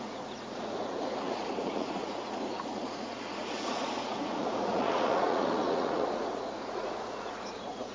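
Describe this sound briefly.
Sea waves surging against a rocky shore below cliffs.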